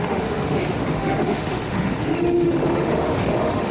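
Busy shopping-mall ambience: a steady hum of indistinct crowd chatter and background noise in a large, echoing hall.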